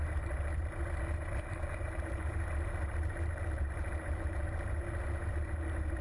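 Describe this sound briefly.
Harley-Davidson Fat Bob's V-twin engine running steadily while cruising, mixed with wind and road noise over the microphone.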